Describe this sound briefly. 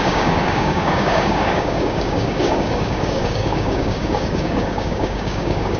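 Mahanagri Express passenger train running on the line, with a steady rumble of wheels on track and repeated clickety-clack over rail joints.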